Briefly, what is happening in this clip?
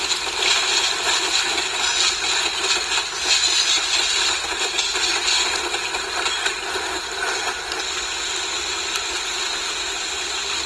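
N scale model trains running on the layout's track: a steady whirring noise of small motors and wheels on rail.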